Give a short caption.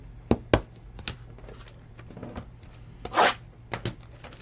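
Hands handling trading cards, with a couple of sharp clicks.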